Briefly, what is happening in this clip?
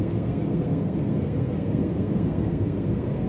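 Airliner engine and airflow noise heard inside the passenger cabin: a steady, deep roar that holds at an even level throughout.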